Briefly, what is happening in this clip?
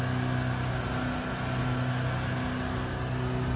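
Sportfishing boat's engine running steadily at cruising speed, with the rush of wind and churning wake water.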